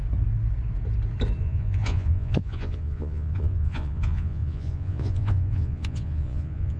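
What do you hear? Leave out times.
A steady low machine hum that swells and fades, with scattered sharp clicks and taps from tools and fittings being handled.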